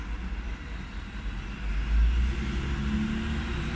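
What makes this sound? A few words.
ambient noise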